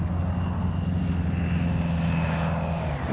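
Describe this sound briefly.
Motorcycle engine running at a steady cruising speed.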